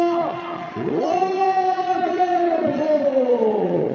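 A man's voice over the stadium loudspeakers drawing out a player's name at a substitution, in two long held notes, the second sliding down at its end.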